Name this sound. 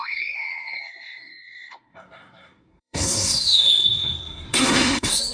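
scream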